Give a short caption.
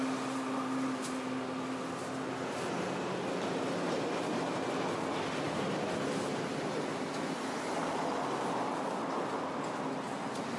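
Iyo Railway suburban electric train running along the track toward a level crossing.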